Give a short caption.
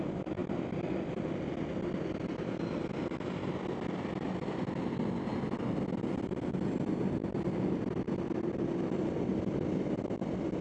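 Airbus A330-300 jet engines running as the airliner lands and taxis, sped up fourfold: a continuous dense roar.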